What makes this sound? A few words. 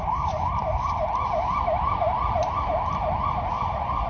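siren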